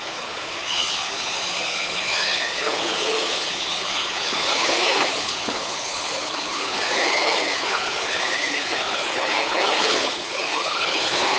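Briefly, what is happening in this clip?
Radio-controlled touring car being driven, its motor whine rising and falling in pitch again and again as the throttle opens and closes, over a steady hiss.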